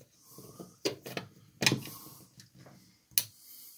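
A few light clicks and knocks from handling at the wall, the loudest about two seconds in.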